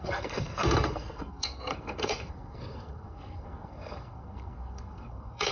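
Ratchet wrench and socket clicking and knocking as they are handled and fitted onto a motorcycle's rear axle nut. There is a sharp knock about a second in and a couple of lighter clicks, then a quiet stretch and another click near the end.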